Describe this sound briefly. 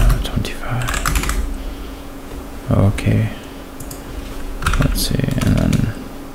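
Typing on a computer keyboard: scattered key clicks in short clusters, with a few brief low murmurs of a voice between them and a faint steady hum underneath.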